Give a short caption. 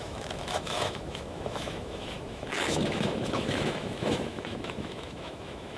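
The canvas and mesh walls of an awning room are being handled and opened up: fabric rustling with clicks and fastener sounds.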